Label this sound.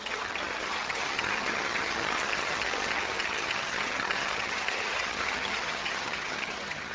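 applause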